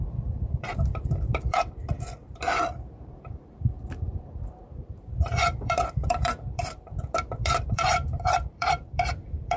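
A metal spoon scraping and clinking against a metal pan as stuffing is scooped out. The clinks are sharp and irregular, each with a short ring, a few early on and then coming thick from about five and a half seconds in.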